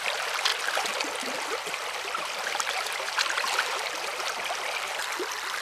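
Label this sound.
stream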